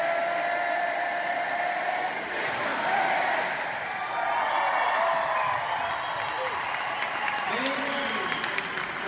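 Large arena crowd shouting and cheering at full volume. It starts suddenly with one long held yell, then breaks into a mass of cheers and whoops.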